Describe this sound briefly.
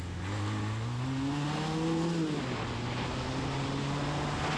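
SMC Barossa 250 quad's twin-cylinder 250 cc engine running under way.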